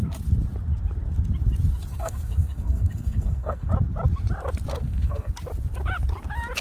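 Meerkats giving short chirping calls, each rising and falling in pitch, several a second from about three and a half seconds in, over a steady low rumble.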